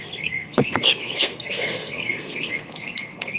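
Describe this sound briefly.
Birds chirping: short, high, falling chirps.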